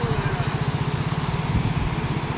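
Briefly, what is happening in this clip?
Muddy floodwater rushing through a damaged culvert: a steady, loud noise with a deep rumble underneath.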